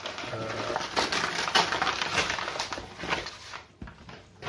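Brown paper packaging rustling and crinkling as a cardboard box is slid out of it, a dense crackle that dies away after about three seconds, followed by a couple of light knocks near the end.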